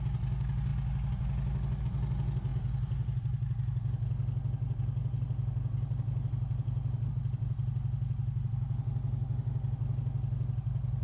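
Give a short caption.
2015 Harley-Davidson Road King's air-cooled Twin Cam 103 V-twin idling steadily through its aftermarket Vance & Hines exhaust.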